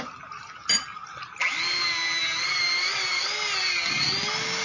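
Electric hand mixer starting up about one and a half seconds in and running steadily, its beaters working softened butter in a glass bowl. Its whine rises a little in pitch past the middle. A single sharp click comes shortly before it starts.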